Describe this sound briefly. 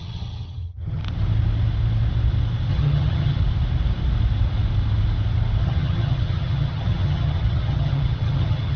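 Vehicle engines idling with road traffic, a steady high-pitched whine above them.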